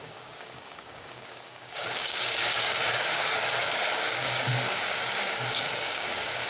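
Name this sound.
deep frying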